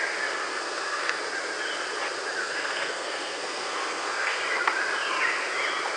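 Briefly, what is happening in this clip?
Several songbirds calling and singing over a steady outdoor hiss.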